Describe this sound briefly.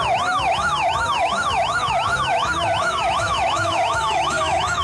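Police escort sirens sounding loud and continuous.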